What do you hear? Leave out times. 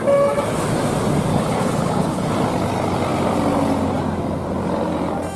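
Basuri telolet bus horn playing a quick multi-note tune, the notes stepping rapidly up and down.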